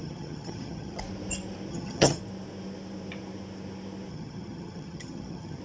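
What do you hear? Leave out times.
A steady low hum, broken by a few scattered sharp metallic clicks and clinks as a steel rule blade and a hand rule-bending tool are handled.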